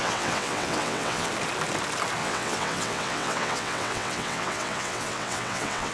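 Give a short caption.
Hail, small stones just under marble size, falling steadily on a patio and hot tub cover: a dense, even hiss.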